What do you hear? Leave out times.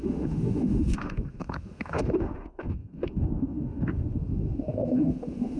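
Muffled, irregular gurgling and sloshing of water picked up by a camera held underwater, with scattered small clicks and knocks.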